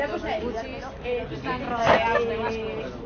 It was recorded at the terrace cafeteria of the faculty of Philosophy and Letters. We can hear different types of conversation between different students and there are little noises in the background, but the main source of noise is the one that are making the students talking. We can also hear them taking and putting back their glasses and cans on the table.
Recorded with a Zoom H4n.